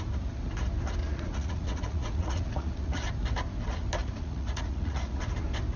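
Felt-tip pen scratching on paper in many short strokes as words are handwritten, over a faint low hum.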